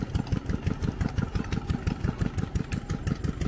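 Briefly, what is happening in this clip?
Small engine driving a carousel ride, running steadily with a fast, even pulse.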